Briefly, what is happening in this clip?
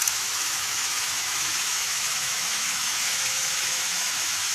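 KATO model train running on plastic sectional track.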